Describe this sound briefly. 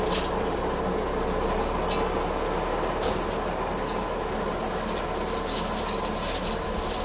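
Zetor 5545 diesel tractor running steadily under load, driving a Teagle Dyna Cut flail hedge cutter whose head spins in the brambles. Irregular crackling and snapping run through it as the flails smash the brambles.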